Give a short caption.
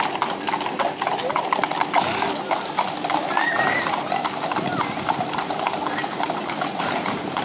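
Horses' hooves clip-clopping on a tarmac road as a mounted procession walks past, many overlapping hoofbeats.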